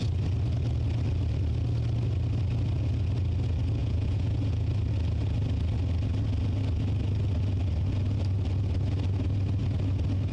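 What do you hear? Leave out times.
Dirt-track race car's engine running hard on hot laps, recorded from a camera inside the car: a loud, steady engine drone with little change in pitch.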